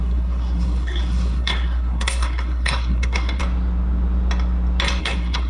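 Metal clinks and rattles of a steel floor-jack handle being handled and fitted to the jack, a few separate clinks about one and a half and two and a half seconds in and a quicker cluster near the end, over a steady low hum.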